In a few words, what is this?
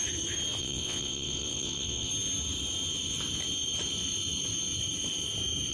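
insects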